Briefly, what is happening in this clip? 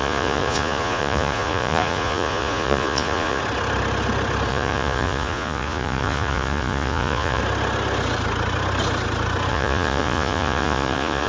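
Tractor engine running steadily, driving a Pequea HR5 rotary rake's tine rotor through its PTO shaft, with a few light clicks.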